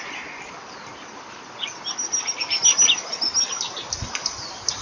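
A small bird chirping: a quick run of short, high chirps that starts about one and a half seconds in and goes on for about three seconds.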